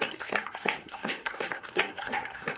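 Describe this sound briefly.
Pit bull lapping chicken bone broth from a glass bowl close to the microphone.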